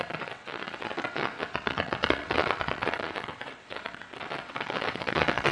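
Radio storm from Jupiter, caused by its interaction with its moon Io, picked up by a radio receiver and played as sound: dense crackling of short bursts of radiation, like popcorn popping or a handful of pebbles thrown onto a tin roof, swelling and fading in waves.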